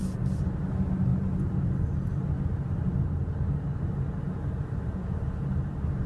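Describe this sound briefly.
Steady low road and engine rumble inside a moving car's cabin.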